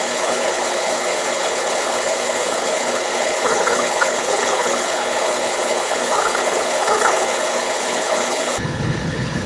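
Steady interior noise of a Solaris Urbino 18 articulated city bus: an even hiss of fans and running gear with a few faint squeaks. Near the end the sound changes abruptly and a low rumble comes in.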